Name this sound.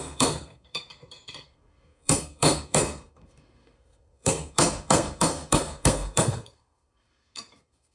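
hammer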